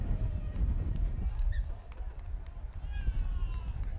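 Outdoor ambience of a rugby league game in play: distant players' voices calling out across the field over a steady low rumble, with one clearer call near the end.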